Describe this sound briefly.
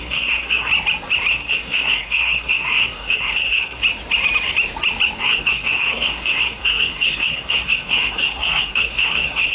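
Steady chorus of calling insects and frogs: a high continuous trill with a fast, even pulsing chirp beneath it.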